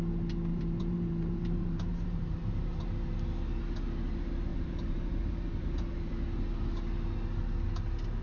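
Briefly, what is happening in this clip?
Komatsu HM400-5 articulated haul truck's diesel engine idling in neutral, heard from inside the cab as a steady low drone.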